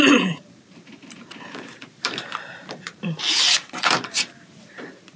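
Rotary cutter rolling along the edge of an acrylic quilting ruler, slicing the selvage off cotton fabric on a cutting mat: one short scraping cut, followed by a few sharp clicks, with faint rubbing as the ruler and fabric are handled.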